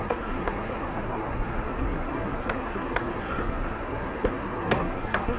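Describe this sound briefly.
Metal spoon and chopsticks clicking against a noodle bowl several times during eating.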